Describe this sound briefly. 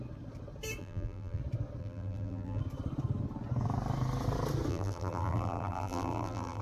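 Motorcycle engine running while riding over a rough gravel road.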